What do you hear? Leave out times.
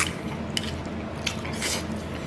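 A person eating: chewing, with a few sharp clicks and short scrapes of cutlery on a dish over a low steady hum.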